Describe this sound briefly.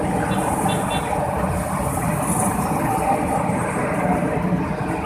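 An LRT-1 third-generation light rail train runs past on the elevated viaduct and pulls away, with a steady rumble of wheels on rail and street traffic below.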